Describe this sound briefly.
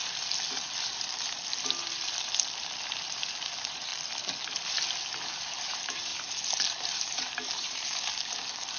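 Diced onion, ginger and garlic sizzling and crackling in hot oil in an enamelled pot, stirred with a wooden spoon.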